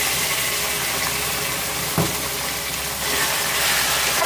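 Marinated pork sizzling in hot cooking oil in a wok with onion and garlic: a steady hiss of frying, with one sharp knock about two seconds in and a light click near the end.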